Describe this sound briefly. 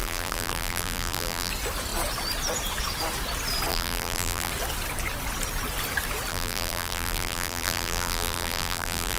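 Steady trickling and running of flowing water, with scattered faint high chirps over it.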